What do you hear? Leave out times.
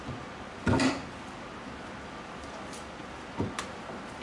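Pneumatic framing nailer firing nails one after another into wooden floor blocking.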